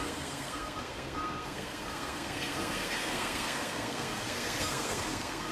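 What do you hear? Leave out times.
Large hydraulic mining excavator working as it loads a haul truck: a steady, loud diesel engine drone.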